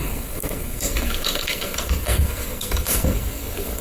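Computer keyboard keystrokes: a few faint, scattered key clicks, about a second apart, as a number is typed in and entered to run a program.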